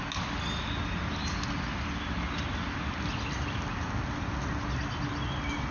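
Low, steady rumble of wind buffeting the microphone outdoors, with a single sharp click about half a second in and a few faint bird chirps.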